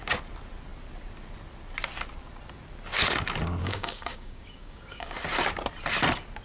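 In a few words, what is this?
plastic packaging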